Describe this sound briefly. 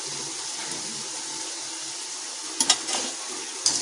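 Hot oil sizzling steadily as khaja pastries deep-fry in a steel kadhai, with several sharp metallic clinks and scrapes of a wire skimmer against the pan and a steel plate as the fried pieces are lifted out.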